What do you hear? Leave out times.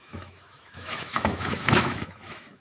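Close handling noise.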